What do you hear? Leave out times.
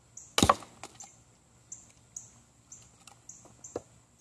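Snow & Nealley axe splitting kindling on a wooden chopping block.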